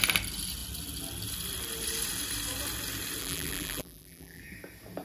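Handheld battery milk frother whisking milky coffee in a ceramic mug. It starts with a brief rapid rattle, then runs as a steady whir and cuts off suddenly about three and a half seconds in.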